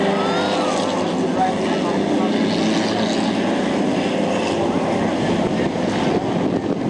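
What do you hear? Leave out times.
A pack of pro stock race cars running laps on an asphalt oval: several engines at racing speed blend into one continuous roar, with the pitch rising and falling briefly now and then as cars pass.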